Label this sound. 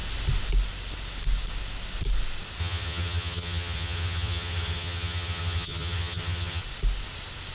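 computer mouse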